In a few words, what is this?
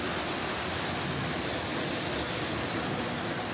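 toy train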